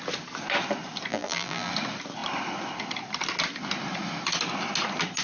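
Plastic parts of a large transforming toy robot figure being pulled and handled, giving scattered light clicks and rattles, with a sharper click about half a second in and another near the end.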